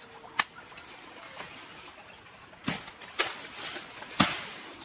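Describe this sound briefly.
Knife hacking and snapping through vines and woody stems in thick brush: a string of sharp, irregular cracks and cuts, with leaves rustling between them.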